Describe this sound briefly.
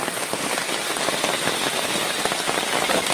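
Heavy rain falling steadily, a dense even hiss.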